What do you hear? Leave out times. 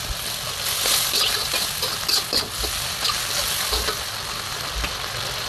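Diced pork frying in oil and soy sauce in a wok, sizzling in waves that swell each time it is stirred. A metal spatula scrapes and clicks against the wok throughout.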